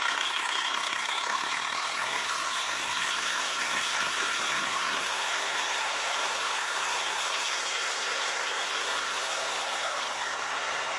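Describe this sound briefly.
Diesel engine of a 1996 Freightliner FLD120 semi truck idling steadily, with a thin, steady high whine over the engine noise.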